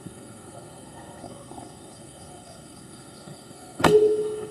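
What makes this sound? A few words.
air rifle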